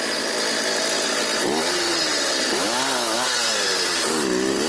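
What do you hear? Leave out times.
Petrol two-stroke chainsaw cutting up felled birch trees, running hard under load.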